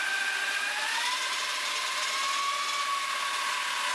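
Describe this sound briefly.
A 2009 Zero MX electric motorcycle's motor and chain drive spinning up with no load, its rear end up on a stand.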